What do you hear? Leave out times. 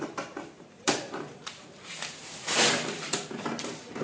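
Scissors cutting through brown pattern paper: a run of irregular crunching snips.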